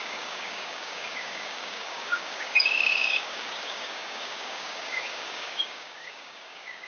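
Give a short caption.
Outdoor ambience dominated by a steady, very high-pitched insect drone, with a few faint bird chirps.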